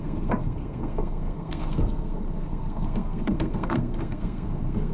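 A few scattered knocks and clunks of a boat and its gear being handled on the launch ramp, over a steady low outdoor rumble.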